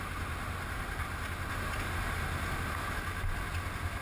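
Honda CB500X motorcycle's parallel-twin engine running at low revs as the bike rolls slowly, a steady low hum under a faint even hiss.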